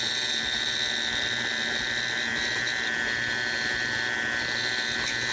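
KitchenAid stand mixer running with its flat beater, mixing thick cake batter in a stainless steel bowl: a noisy, steady motor whine with constant high tones over a low hum.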